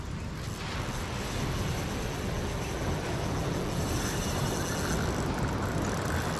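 Wind buffeting the microphone over the sound of surf: a steady rushing noise with a heavy low rumble that grows a little louder about a second in.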